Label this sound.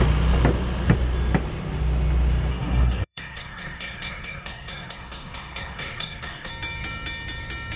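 train horn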